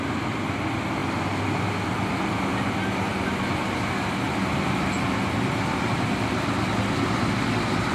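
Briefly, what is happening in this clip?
Diesel truck engine running as a tractor unit pulls a flatbed trailer past, a steady low hum that grows slightly louder.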